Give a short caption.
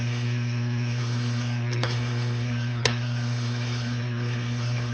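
Microwave oven running with a steady low hum.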